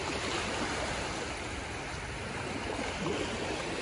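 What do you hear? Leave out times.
Small waves lapping and breaking on a shallow sandy shore: a steady wash of surf.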